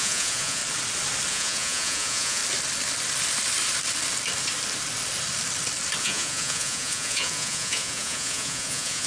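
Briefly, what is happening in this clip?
Steaks and red peppers sizzling over hot charcoal on a Weber kettle grill as they are turned with metal tongs.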